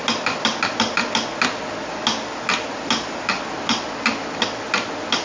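LEGO Technic gear mechanism of a puzzle box clicking as the gears are turned by hand. A quick run of sharp clicks, about six a second, then slower clicks about two or three a second.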